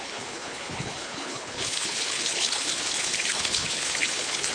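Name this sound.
frying oil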